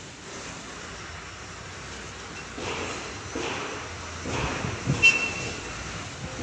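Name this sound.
ambient noise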